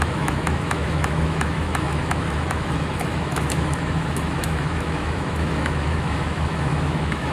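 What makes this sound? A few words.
remote control buttons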